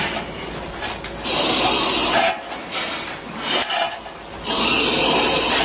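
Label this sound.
breathing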